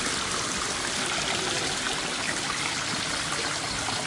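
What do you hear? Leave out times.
Water running steadily, a continuous pouring trickle.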